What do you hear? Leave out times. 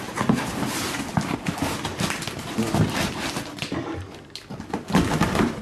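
Cardboard box and its paper packing being handled and pulled open: continuous rustling and crinkling with scattered knocks and scrapes.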